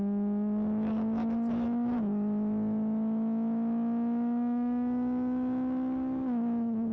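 BAC Mono R's 2.5-litre Ford Duratec four-cylinder engine pulling hard, heard onboard. Its pitch climbs, drops sharply with an upshift about two seconds in, and climbs again. Near the end the pitch drops once more and eases lower.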